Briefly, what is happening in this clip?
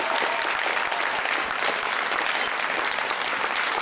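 Audience applauding steadily, a dense even clatter of many hands clapping.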